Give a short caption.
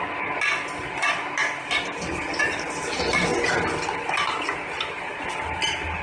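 Steel spoon stirring egg batter in a stainless steel bowl.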